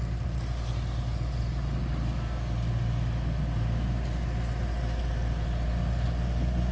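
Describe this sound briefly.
Diesel engine of a Komatsu D31P bulldozer running steadily.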